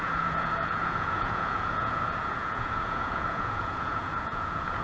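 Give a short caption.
Steady rush of wind and bicycle tyres on pavement, picked up by a GoPro on a moving cyclist.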